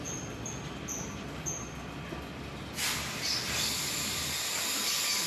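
Toyota D-4D diesel engine running with a steady low rumble. About three seconds in, a loud steady hiss starts suddenly over it.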